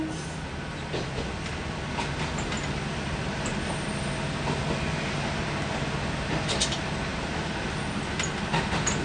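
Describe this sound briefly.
Diesel railcar running steadily along the track, with a constant engine drone and the clatter of wheels over the rails.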